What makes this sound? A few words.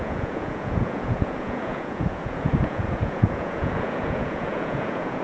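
wind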